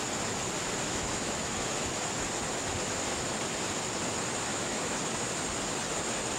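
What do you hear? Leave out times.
Steady rush of flowing water, such as a terrace irrigation stream or small waterfall.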